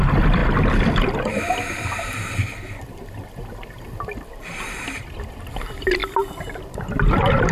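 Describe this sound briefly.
A diver breathing underwater.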